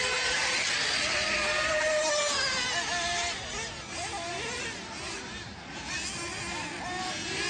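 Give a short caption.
Radio-controlled off-road buggies racing, their small motors buzzing at a high pitch that rises and falls as they accelerate, brake and pass.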